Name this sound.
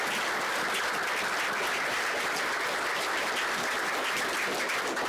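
applause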